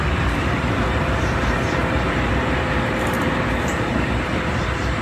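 Steady outdoor background noise: a low rumble under an even hiss, with a faint steady hum and no distinct events.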